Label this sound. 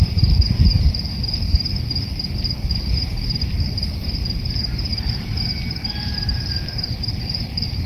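cricket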